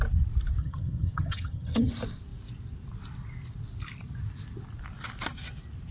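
Crunching and scuffing of dry soil and clods as plastic PVC pipe is handled and pulled from a dug hole, with scattered sharp clicks and one louder knock about one and a half seconds in.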